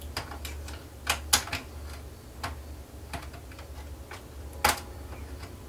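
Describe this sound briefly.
Scattered small clicks and taps of a spudger prying at a fan cable's plastic connector on the projector's circuit board.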